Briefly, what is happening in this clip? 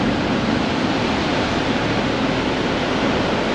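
Steady traffic noise with two louder swells as vehicles pass.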